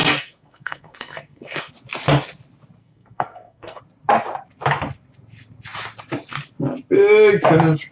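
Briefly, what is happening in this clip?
Packaging handled in irregular bursts of rustling, scraping and knocking as a hockey card box is opened: the metal tin of a 2013-14 Upper Deck The Cup box is taken out and its lid lifted, and the cards inside are unwrapped.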